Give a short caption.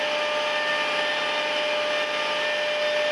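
CNC router running: the spindle's steady high whine over a hiss of airflow and machine noise.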